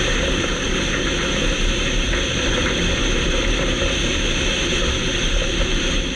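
Zlin light aircraft's piston engine and propeller running at idle while taxiing, heard from a wing-mounted camera with a steady rush of airflow noise. The sound fades out near the end.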